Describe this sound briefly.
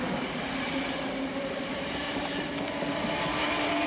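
Koleje Śląskie electric multiple unit running close past the platform.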